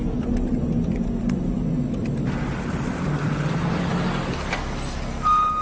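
Motor vehicle engines running, their low pitch shifting up and down, joined about halfway through by a rushing noise. A short, high, steady beep sounds near the end.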